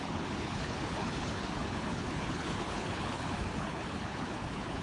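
Ocean surf: rows of waves breaking and washing in on a sand beach, an unbroken steady rush with no single wave standing out.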